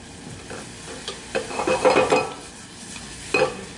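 Minced aromatics and dried herbs frying with a light sizzle in a small stainless-steel saucepan, while a wooden spoon stirs and scrapes against the pan. The spoon strokes come loudest in a cluster about two seconds in, with one more sharp scrape near the end.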